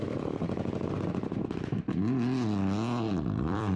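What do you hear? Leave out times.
Rally cars, Mitsubishi Lancer Evolutions among them, driven hard on a gravel stage: turbocharged engines revving high, pitch climbing and dropping again and again through gear changes and lifts, over the hiss of tyres on loose gravel. The sound changes abruptly several times as one car gives way to the next.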